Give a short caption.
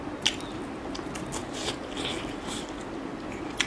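Close-up eating sounds of a man eating chicken curry and rice by hand: chewing and biting.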